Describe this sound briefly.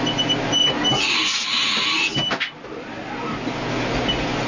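HAAS TM-1 CNC milling machine running with a steady mechanical hum, through a string of short high beeps.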